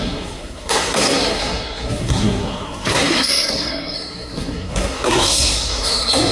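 Squash ball cracking off racquets and the court walls in a doubles rally, about one shot a second, each hit echoing around the enclosed court, with sneakers squeaking on the wooden floor between shots.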